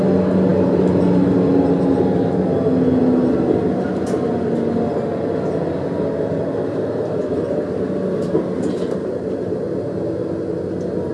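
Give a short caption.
A train running along the track, heard from the driver's cab: a steady running rumble with a drone that wavers in pitch.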